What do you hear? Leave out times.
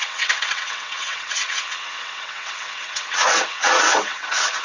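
Hand-handling noises of a pine mirror frame at its pivot: small clicks, taps and scraping of wood and metal as the metal adjustment knob is fitted.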